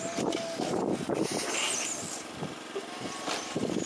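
Radio-controlled short course trucks running on the track, with several short knocks in the first second and a half.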